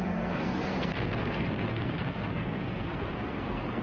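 Propeller aircraft engine drone, joined about a second in by a heavy, steady rumble of explosions.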